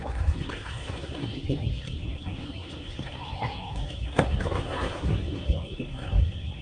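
Wet laundry being swished and dunked by hand in shallow lake water, with light splashing. From about half a second in, a high, rapidly pulsing buzz runs steadily on.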